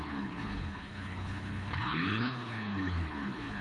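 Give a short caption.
Peugeot 306 turbo-diesel engine revved over and over while parked.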